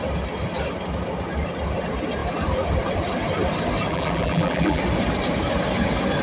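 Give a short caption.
Two ČKD T435 diesel locomotives running under power as they haul a passenger train past.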